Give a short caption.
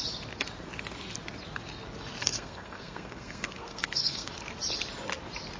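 Small birds chirping repeatedly.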